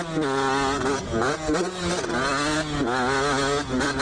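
2004 KTM 125 SX's two-stroke single-cylinder engine under race throttle. Its pitch climbs and drops back several times as the rider works the throttle and gears.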